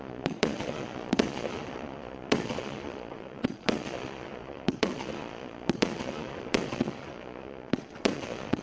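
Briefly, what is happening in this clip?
An 84-shot fireworks cake (SU 002-84, 30 mm and 63 mm shots) firing in steady succession.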